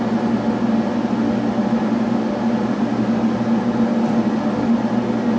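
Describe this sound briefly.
A steady low hum, as of a fan or appliance running.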